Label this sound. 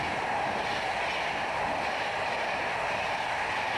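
train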